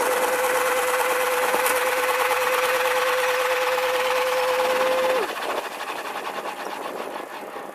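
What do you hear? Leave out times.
A 30 hp Kubota compact tractor runs a PTO-driven small square baler at steady high revs, making a constant whine that grows louder as it approaches.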